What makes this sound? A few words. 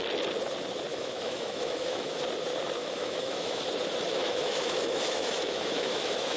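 skiing on snow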